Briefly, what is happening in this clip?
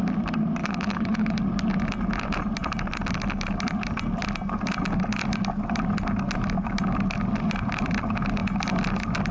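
Mountain bike rolling over a rough dirt trail, heard from a camera mounted on the bike: a steady rumble of tyres and wind, with constant small rattles and knocks from the bike and mount.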